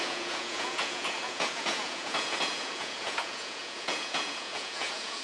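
A train rolling slowly past on the rails, its wheels clicking over rail joints, often in close pairs, fading gradually.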